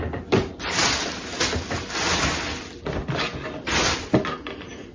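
Clothes being handled: a T-shirt folded and set down, then the next garment pulled from a black plastic bag, in a run of irregular rustles and crinkles.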